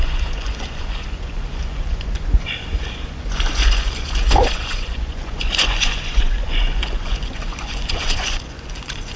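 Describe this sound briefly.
Water splashing beside a kayak as a hooked striped bass is brought alongside and lifted out by hand.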